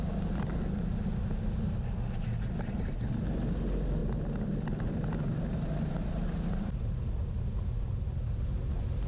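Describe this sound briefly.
Kart engine running hard at racing speed, heard close up from the kart itself along with wind and track noise.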